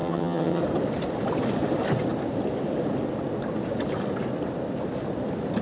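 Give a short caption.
Steady rush of a river flowing over rocks, with a few faint rustles and taps as a leaf is folded over the mouth of a bamboo cooking tube.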